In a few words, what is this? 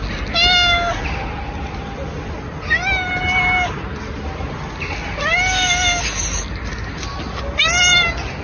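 cat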